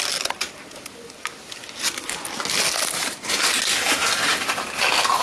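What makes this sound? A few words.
paper case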